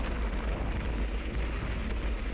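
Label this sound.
wind noise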